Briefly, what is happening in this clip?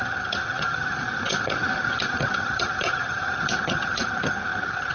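Keys on the keypad of an Elektronika MK-161 programmable calculator being pressed one at a time: about fifteen short, irregular clicks as a command is typed in.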